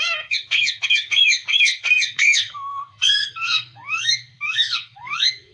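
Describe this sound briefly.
Indian ringneck parakeet chattering.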